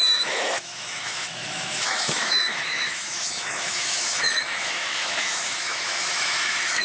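Steady rushing hiss of air from a running electric blower tool, with a faint high whine from its motor.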